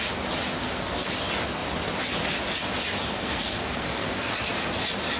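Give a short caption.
Felt-tip marker drawing on paper, a faint string of short scratchy strokes as the tip traces a wavy outline.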